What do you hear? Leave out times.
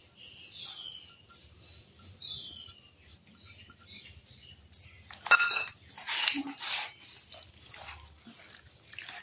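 Hands squishing raw chicken pieces and wet spice paste together in a steel bowl, working the marinade into the meat.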